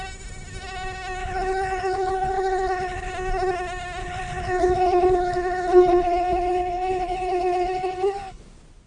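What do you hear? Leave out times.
Mosquito buzzing.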